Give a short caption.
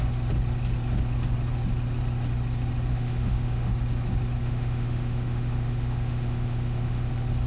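A steady low hum, with a few faint taps.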